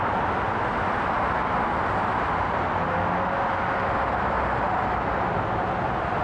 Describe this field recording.
Thursday Night 8:35pm at Fitzgerald's garage, 6th floor, very quiet inside the building, the adjacent highway and train station produced vast amount of sound. Using a TASCAM-DR40.